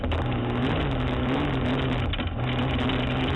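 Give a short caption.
Off-road vehicle's engine running as it drives slowly over a dirt trail, picked up close from under the chassis, with steady tyre and road noise.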